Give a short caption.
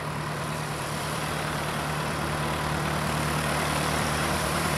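Cessna 152's four-cylinder Lycoming engine running at low taxi power, its propeller turning, growing steadily louder as the plane taxis closer.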